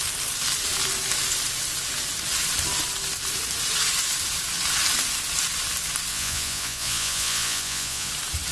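Chopped onions sizzling in oil in a non-stick frying pan, a steady frying hiss, while a silicone spatula stirs them. They are being gently softened until translucent, not browned.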